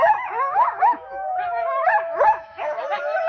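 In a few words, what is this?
coyote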